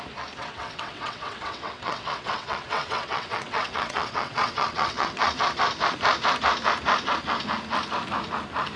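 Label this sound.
model train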